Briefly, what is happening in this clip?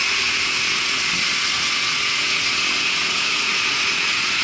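Rental go-kart engine running at speed, its pitch climbing slowly.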